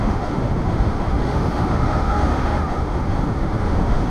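Wind buffeting a motorcyclist's camera microphone at riding speed, with the motorcycle's engine running underneath.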